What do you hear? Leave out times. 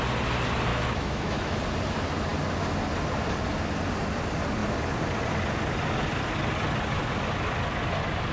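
Heavy diesel engine of harvest machinery running steadily and loud, its sound changing abruptly a few times.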